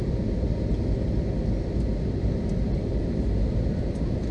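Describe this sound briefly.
Steady cabin noise of an Airbus A321 in flight on its landing approach: a loud, even rumble of the jet engines and the airflow, heard inside the cabin from a window seat behind the wing, with faint steady whining tones above it.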